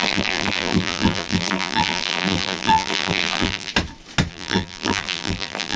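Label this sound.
knocking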